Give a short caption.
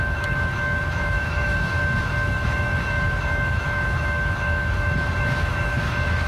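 Freight train's autorack cars rolling past a grade crossing: steady rumble and rattle of the wheels.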